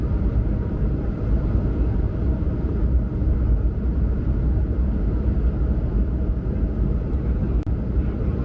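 Cabin noise of an Airbus A220-100 climbing after takeoff: the engines at climb power and rushing airflow make a loud, steady, low rumble, with a momentary dip about seven and a half seconds in.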